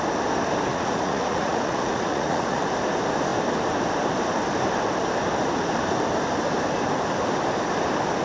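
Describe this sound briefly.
Steady rushing of a Class III whitewater rapid, white water churning over a river ledge.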